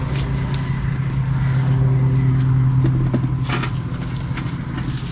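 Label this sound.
engine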